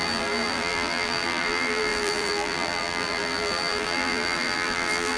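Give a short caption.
Oreck XL upright vacuum cleaner running steadily while pushed over carpet, a constant motor whine over airflow noise.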